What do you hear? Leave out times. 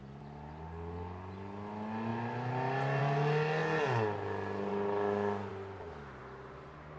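Toyota Corolla with an aftermarket exhaust accelerating hard at wide-open throttle.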